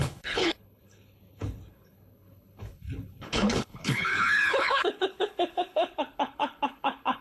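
A few sharp knocks and thuds, then a person laughing hard in quick, rhythmic bursts, about four to five a second.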